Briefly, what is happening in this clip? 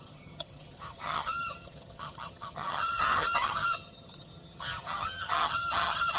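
Waterfowl honking in repeated bursts of quick calls with short pauses between, as the birds crowd in for food.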